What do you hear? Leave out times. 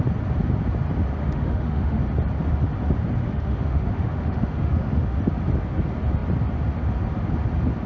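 Wind buffeting the phone's microphone: a steady, deep rumbling noise that flutters in loudness throughout.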